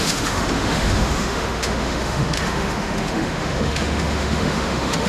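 Small mountain stream running steadily over rocks, with wind buffeting the microphone and a few sharp crunches of footsteps in dry leaves.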